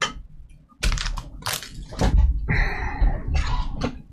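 Trading cards being handled and gathered up off the table, rustling and crinkling in irregular bursts that start about a second in.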